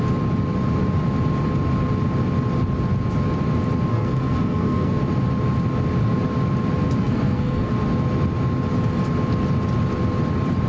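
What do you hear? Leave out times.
Cabin noise of an Airbus A350-900 taxiing, its Rolls-Royce Trent XWB engines at low taxi power: a steady, even rumble with a steady high whine running over it.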